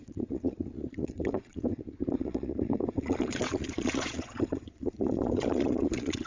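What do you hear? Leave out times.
Shallow water sloshing and splashing, irregular, as hands grope in the muddy water inside a bamboo cone fish trap to catch a trapped fish.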